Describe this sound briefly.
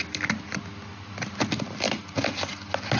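Packaging crinkling and tearing as a parcel is opened by hand: packing tape is peeled off a cardboard box, and plastic photocard sleeves and paper cards are handled, with scattered taps and clicks. There are two busy stretches of rustling with quieter handling between them.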